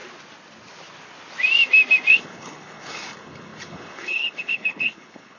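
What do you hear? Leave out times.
Bald eagle calling: two quick series of high, piping chirps, about five notes each.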